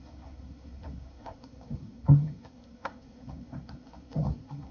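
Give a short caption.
Silicone spatula stirring and scraping a sticky paste of melting soap flakes, water and glycerin in a stainless steel bowl: irregular soft squelches and clicks over a low steady hum.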